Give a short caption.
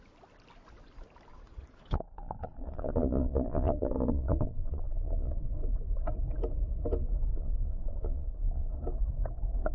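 Small waves and wind at a rocky lake shore.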